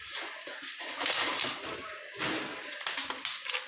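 A plastic bottle of bird seed clicking and knocking against the wire mesh of a bird cage as it is lowered into place. The knocks come singly and in quick pairs, several over a few seconds.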